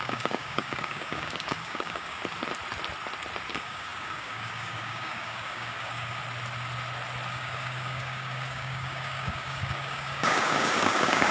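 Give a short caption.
Rain falling on and around floodwater.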